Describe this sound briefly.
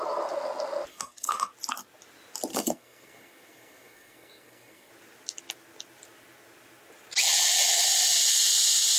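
Kitchen prep sounds on glassware: white chocolate chips clattering into a glass bowl, scattered clinks and taps of glass bowls and utensils, and water sloshing as something is washed in a glass bowl.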